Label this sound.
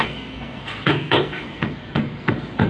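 wall tile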